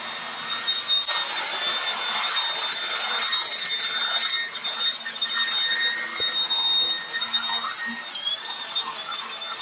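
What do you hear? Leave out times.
Prolux wet/dry garage vac running on suction, a steady airy rush with a thin high whine, while its brush tool is scrubbed over car floor-mat carpet.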